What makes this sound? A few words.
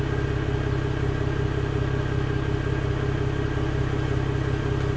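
car exhaust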